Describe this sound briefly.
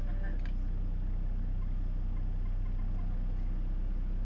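Minibus engine and road noise heard from inside the cabin: a steady low rumble while the bus drives down a steep, narrow road.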